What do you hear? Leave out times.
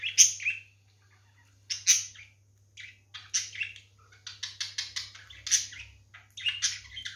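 Budgerigars chirping and chattering.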